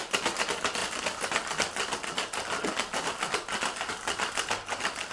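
Ice cubes rattling inside a sealed tin-on-tin cocktail shaker shaken hard, a fast, even clatter. The shaking chills the drink with the ice.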